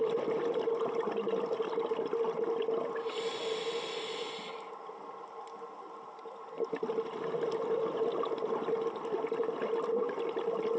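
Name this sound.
scuba regulator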